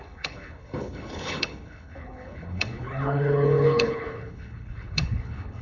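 A cow moos once, a drawn-out call about three seconds in.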